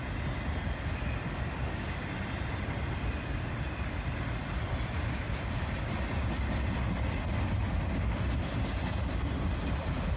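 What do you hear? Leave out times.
A long string of enclosed autorack freight cars rolling steadily past: a continuous low rumble of steel wheels on the rails.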